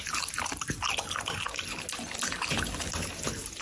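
Virginia opossum chewing food close to the microphone: a run of soft, irregular smacking clicks.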